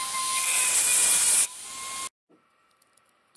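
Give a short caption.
Small handheld rotary tool running with a high whine and hiss as its bit drills into the underside of a Matchbox toy motorcycle, where the rivet holding the base sits; the pitch sags under load.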